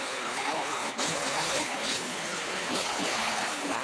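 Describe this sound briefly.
250 cc two-stroke motocross bikes racing, engines revving hard, their pitch climbing and dropping over and over with the throttle.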